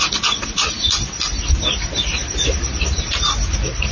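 Close-up chewing and lip-smacking as a man eats a raw red chili: a quick run of crisp mouth clicks in the first second and a half, then sparser ones.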